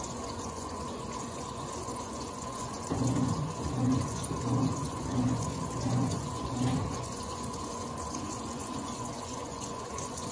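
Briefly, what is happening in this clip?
Electrolux LTA15 direct-drive washing machine filling with water for the final rinse.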